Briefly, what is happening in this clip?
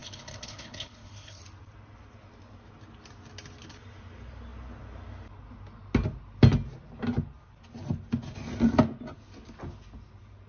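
Kitchen handling sounds: sharp taps and clinks against a glass mixing bowl as ingredients are added to it.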